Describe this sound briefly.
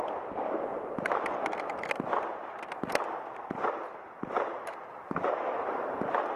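Gunfire from an AR-15 carbine in .300 Blackout: a dozen or so sharp shots at uneven spacing, each with a short echo.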